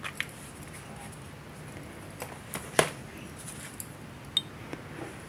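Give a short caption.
Light handling clicks and taps on a black jewelry acid-testing stone and a plastic dropper bottle.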